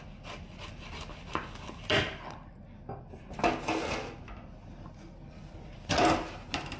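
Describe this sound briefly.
A large kitchen knife slicing through watermelon and knocking on a plastic cutting board.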